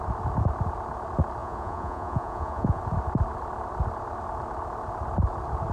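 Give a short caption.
Multicar Tremo Carrier municipal vehicle's diesel engine idling steadily, with scattered light clicks over the hum.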